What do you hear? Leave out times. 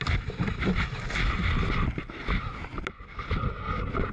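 Handling noise from a camera rubbing and knocking against a ski jacket.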